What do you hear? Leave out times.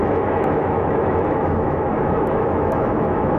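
Narrow-gauge steam-hauled train running at speed, heard from an open coach window: a loud, steady rumble and rush of wheels on rail and passing air.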